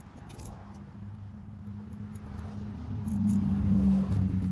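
A low, steady engine hum, growing louder about three seconds in and cutting off suddenly near the end, with a few faint clicks.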